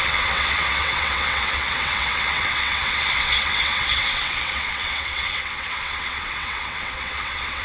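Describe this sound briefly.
Steady rush of wind over the microphone with tyre noise on asphalt from a fast bicycle descent.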